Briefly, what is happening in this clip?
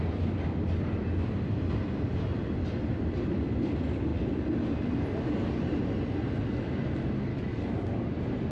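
Double-stack intermodal freight train's container well cars rolling past: steel wheels running over the rails in a steady rumble with a clickety-clack of wheels crossing rail joints.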